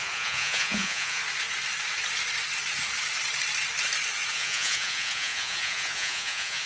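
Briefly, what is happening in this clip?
Plarail E5 series Shinkansen Hayabusa toy train running on plastic track, its small battery motor and gears whirring steadily as the wheels rattle over the rails.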